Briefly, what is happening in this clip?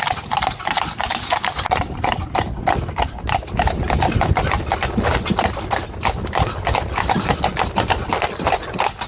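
A pair of carriage horses' hooves clip-clopping on a paved lane in a quick, steady rhythm.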